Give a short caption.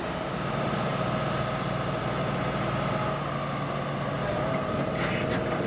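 Diesel engine of an amphibious excavator running steadily under load as its pontoon tracks drive it up out of the water onto the bank.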